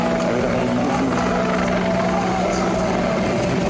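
Mil Mi-24/35 Hind attack helicopter flying past, its twin turboshaft engines and main rotor making a loud, steady noise with a constant droning whine.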